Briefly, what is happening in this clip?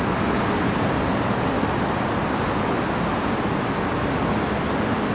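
Steady outdoor background rumble and hiss of urban noise.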